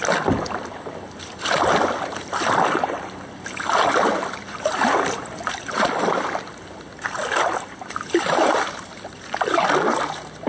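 Kayak paddle strokes through duckweed-covered pond water: a swish and splash as each blade dips and pulls, about one stroke a second, alternating sides in a steady rhythm.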